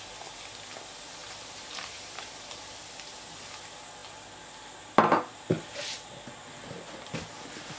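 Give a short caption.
Soda water fizzing softly as it is poured over minced beef and spices in a glass bowl.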